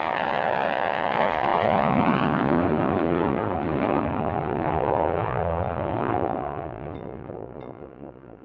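Saab JAS 39 Gripen fighter's single jet engine on landing approach with its gear down, a loud jet noise that swells to a peak about one and a half seconds in, holds, then fades away over the last few seconds as the aircraft passes.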